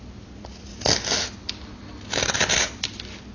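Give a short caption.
Sharp detail carving knife with a palm handle slicing thin shavings off a basswood block: a few faint clicks.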